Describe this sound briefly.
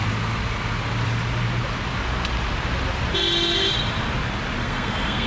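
City street traffic: a steady rumble of engines and tyres.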